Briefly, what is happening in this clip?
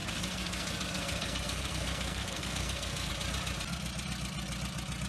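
Ariel Square Four's four-cylinder square-four engine idling steadily.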